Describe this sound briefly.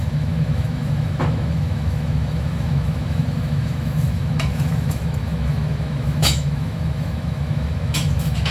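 Mung bean stew boiling in a pan on a gas stove: a steady low rumble.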